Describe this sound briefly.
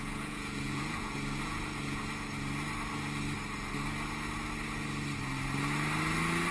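Cummins inline-six turbo-diesel of a Dodge Ram 2500 held at high revs during a burnout, with the hiss of the spinning rear tyre.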